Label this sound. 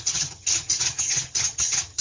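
pneumatic engine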